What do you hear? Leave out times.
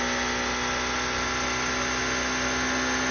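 Suzuki motorcycle engine pulling hard in sixth gear, its pitch climbing slowly and steadily as the bike gains speed.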